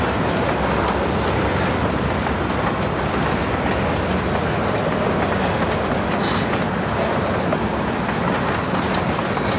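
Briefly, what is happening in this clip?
Covered hopper cars of a long freight train rolling past at close range: a steady rumble and clatter of steel wheels on the rails, with a few sharper knocks along the way.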